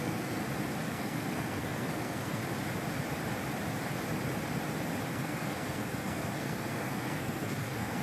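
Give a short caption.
Small rocky waterfall: water pouring steadily over boulders and down a rock face, a continuous rushing that does not change.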